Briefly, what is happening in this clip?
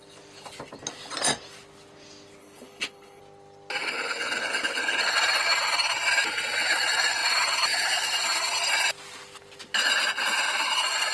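Keesteel broad axe's steel edge being sharpened.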